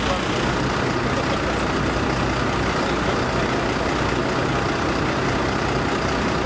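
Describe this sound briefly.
Fire engines' diesel engines idling steadily, a constant low hum, with voices faintly in the background.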